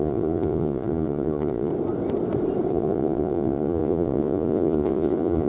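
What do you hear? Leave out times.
Balinese kite hummer (guangan), a taut bamboo bow mounted on a giant bebean kite, droning steadily in the wind with a low, even hum.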